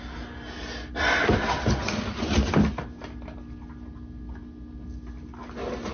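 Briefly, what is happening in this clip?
Unpacking noise from a ceiling fan box.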